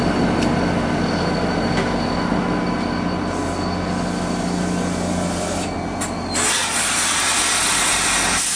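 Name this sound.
train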